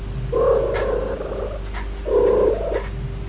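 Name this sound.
cat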